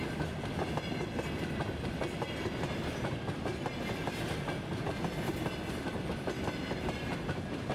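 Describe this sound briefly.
A freight train of covered hopper wagons rolling past at close range: steady loud rumble of steel wheels on the rails with clickety-clack of the wheelsets over the rail joints, and a thin steady high tone running through it.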